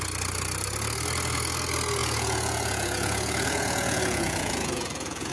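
Mahindra tractor's diesel engine running steadily as it pulls a tined cultivator through the soil, easing a little quieter near the end.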